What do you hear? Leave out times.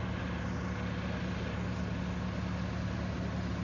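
Diesel engine of a tracked hydraulic excavator running steadily.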